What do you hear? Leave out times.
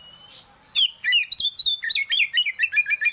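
Oriental magpie-robin singing vigorously.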